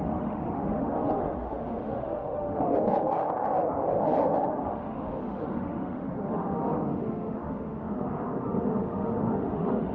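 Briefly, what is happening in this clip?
Jet engine noise from USAF F-15 fighters on the airfield.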